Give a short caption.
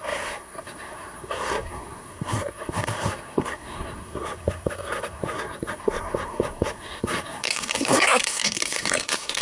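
Marker pen scratching over cardboard as an outline is traced, with scattered light taps and handling of the card.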